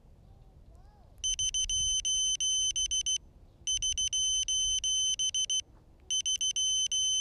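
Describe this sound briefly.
Piezo lost-model beeper on a downed FPV quadcopter sounding.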